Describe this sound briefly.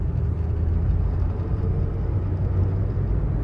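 Steady low rumble of a moving road vehicle heard from inside the cabin: engine and road noise.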